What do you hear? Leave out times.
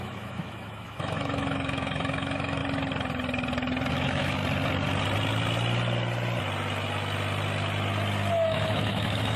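Tractor engine running with its pitch shifting up and down in steps.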